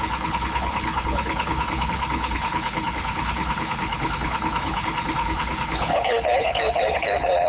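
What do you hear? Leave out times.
Marine VHF radio speaker.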